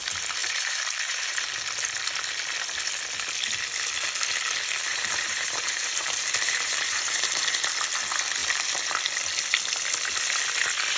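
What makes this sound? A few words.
frying fish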